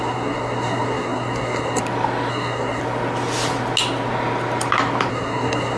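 A spoon stirring almond milk into oats in a glass mason jar: a soft swish, then a few sharp clinks of spoon on glass, one just after three and a half seconds in and a quick pair a second later, over a steady faint hum.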